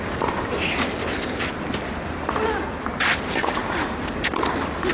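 Tennis rally on a clay court: several sharp racket-on-ball hits, roughly one to two seconds apart, over a low steady crowd background.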